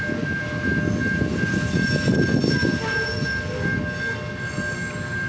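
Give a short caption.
Freight train tank cars rolling past, their wheels knocking over the rails, with a steady high-pitched wheel squeal throughout.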